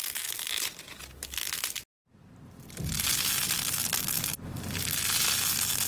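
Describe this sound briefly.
Hands squeezing, pulling and pressing slime.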